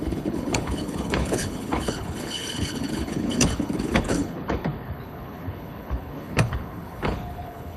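Hyundai Rotem hydrogen electric tram rolling past at low speed with a low rumble. Its wheels knock sharply and irregularly over the track at the level crossing, about ten clacks in all.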